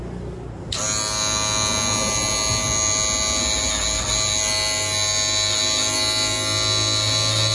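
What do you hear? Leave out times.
Electric hair clippers buzzing steadily at an even pitch.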